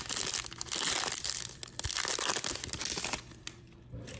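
The foil wrapper of a Panini Prizm football card pack being torn open by hand, crinkling and ripping in several bursts. It stops about three seconds in.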